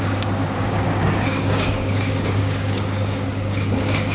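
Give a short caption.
Inside the car of an ED9M AC electric multiple-unit train under way: a steady low hum with constant rattling and clicking from the moving car.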